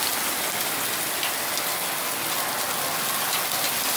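Beef skewers sizzling on a grill: a steady hiss broken by a few small crackles and pops.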